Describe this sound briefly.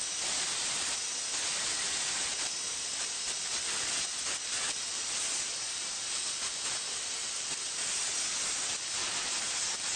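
Edge belt sander running with a knife's wooden handle pressed against the belt, a steady hissing grind of abrasive on wood.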